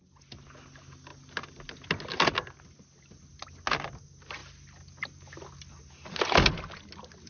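Knocks and clunks of gear being handled on an aluminium jon boat, with two heavy thunks about two and a half and six and a half seconds in, over a steady low motor hum from the stopped boat's motors.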